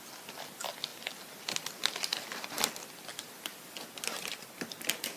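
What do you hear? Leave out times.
Plastic potato-chip bag crinkling as it is handled and lifted away, mixed with the crunch of a chip being chewed: quiet, irregular crackles.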